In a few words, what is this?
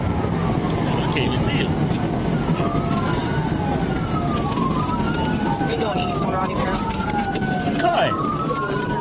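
police siren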